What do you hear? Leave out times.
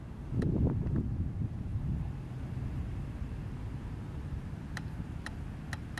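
A low, steady motor hum.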